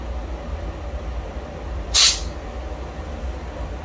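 Mason jar lid loosened to burp the jar: a short hiss of built-up gas escaping, about two seconds in, lasting under half a second.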